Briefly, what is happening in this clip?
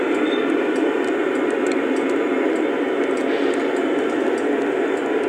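Three-rail O gauge model train, two BNSF diesel locomotives pulling intermodal cars, running steadily: a hum of locomotive engine sound mixed with wheels rolling on the rails.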